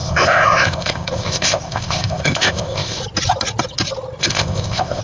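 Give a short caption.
Steel trowel scraping and tapping in repeated short clicks as it levels sand and scoops cement mortar from a metal pan, spreading it onto a packed sand form.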